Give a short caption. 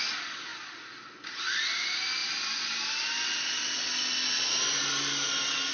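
Micro indoor RC helicopter.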